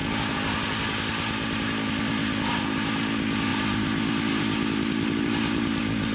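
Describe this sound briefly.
Chainsaw running at high revs under load in an Alaskan mill, ripping lengthwise through an ash log.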